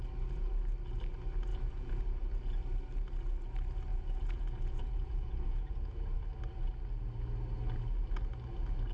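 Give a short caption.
Honda Pioneer 700-4 side-by-side driving a dirt trail: its single-cylinder engine runs steadily under way over a heavy rumble, with a few sharp clicks and rattles.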